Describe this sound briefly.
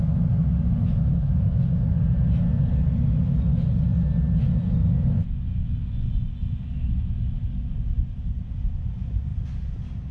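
Loud, steady low rumble aboard a ferry near its berth: wind buffeting the microphone over the ship's engine noise.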